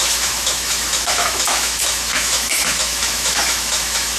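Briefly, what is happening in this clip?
Steady faint ticking of the electric pizza oven's clockwork timer as it runs down. Over it come a few light clicks and taps of a metal fork against a plastic tub as mushrooms are laid on the pizza.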